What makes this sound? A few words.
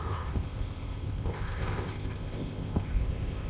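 road traffic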